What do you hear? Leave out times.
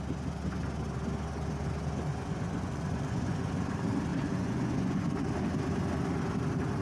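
Brill model 75 railmotor idling.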